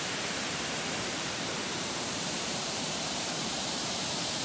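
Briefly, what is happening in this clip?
Steady rushing of water from a waterfall.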